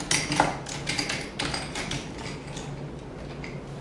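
Small hard objects clinking and knocking together as they are handled and rummaged through: a string of light, sharp taps, the loudest about half a second in.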